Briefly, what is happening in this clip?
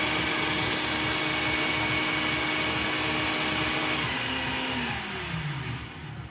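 Countertop jug blender motor running steadily at high speed, blending garlic into a liquid dressing.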